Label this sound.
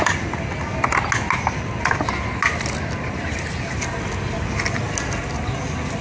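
clicks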